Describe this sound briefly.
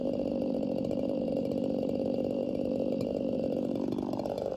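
Briscoe-built Echo CS-4910 two-stroke chainsaw running at idle.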